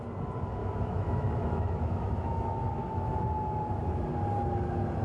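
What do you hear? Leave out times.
Duewag B80D Stadtbahn light-rail car running, with a steady rumble of wheels on track under a whine that falls slowly in pitch as the car slows.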